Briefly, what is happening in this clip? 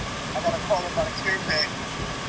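Steady hum of a Volkswagen car idling, heard from inside the cabin, with a few brief voice sounds.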